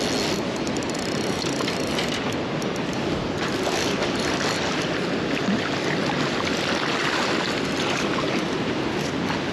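Steady rush of flowing river water, with a few faint small clicks over it.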